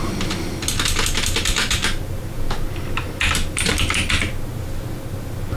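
Computer keyboard typing: two quick runs of keystrokes, each about a second long, with a few single taps between them.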